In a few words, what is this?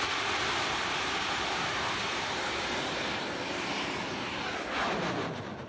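rocket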